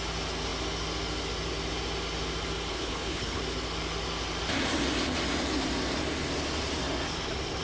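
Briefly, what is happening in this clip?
Wood-Mizer LT28 portable bandsaw mill running, its engine under steady load as the band blade cuts through a wide white pine log.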